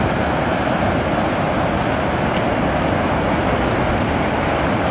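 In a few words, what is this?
floodwater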